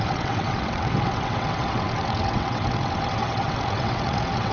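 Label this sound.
tractor engine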